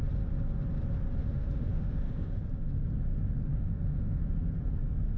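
Steady low rumble of a vehicle driving along a paved road: engine and tyre noise with no change in speed.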